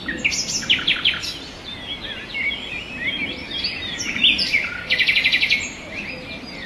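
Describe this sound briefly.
Small songbirds chirping and calling continuously, with rapid trills of quickly repeated notes breaking in several times.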